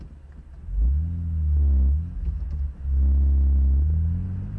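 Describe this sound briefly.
A car's engine and road rumble heard from inside the car through a dashboard camera. It is a steady low rumble.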